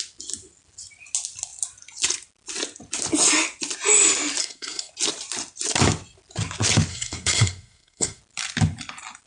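Blue slime being squeezed and kneaded by hand, giving off irregular squishing and crackling sounds. About six seconds in comes a sharp, loud thump, with a few softer knocks after it.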